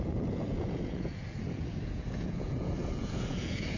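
Steady low rumble of a passenger train in motion, heard from aboard, with a higher hiss building near the end.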